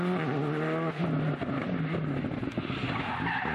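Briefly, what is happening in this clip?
Rally car engine revving hard, its pitch climbing and dropping again and again through rapid gear changes.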